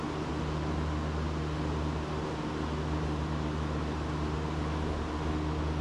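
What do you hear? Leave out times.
Steady mechanical hum with a few constant low tones under an even rush of air noise, unchanging throughout.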